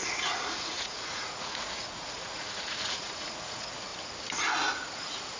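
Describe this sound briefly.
Insects singing one steady, unbroken high-pitched tone. Over it, hands scrape and pull at soil and grass while digging out a crayfish burrow.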